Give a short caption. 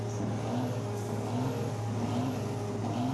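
Two semi-truck tractors, a Kenworth and a Western Star, doing burnouts: diesel engines held at high revs while the rear tires spin on the pavement.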